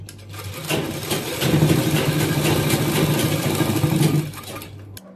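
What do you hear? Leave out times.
Sewing machine stitching a seam.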